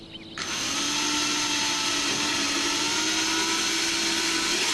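Cordless drill starting up about half a second in and running steadily as it bores a mounting hole, its motor whine creeping slightly up in pitch.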